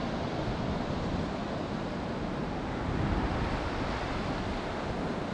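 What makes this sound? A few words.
ocean waves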